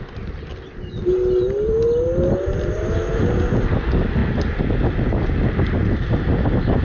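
Emove Cruiser electric scooter pulling away: its motor whine rises steadily in pitch for about two seconds as it gathers speed. From the same moment, wind buffeting the microphone and rolling noise grow loud and carry on to the end.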